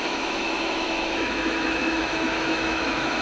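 Laresar robot vacuum-mop running, its suction motor giving a steady whir with faint steady tones through it.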